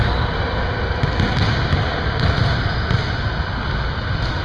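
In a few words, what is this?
basketball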